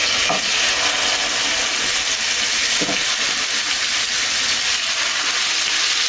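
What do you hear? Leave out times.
Chicken legs frying in hot oil in a pan, a steady even sizzle as they brown to a golden crust. A few faint knocks sound over it.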